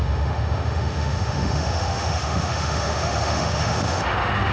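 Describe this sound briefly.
Low, steady engine noise of semi trucks' diesel engines idling.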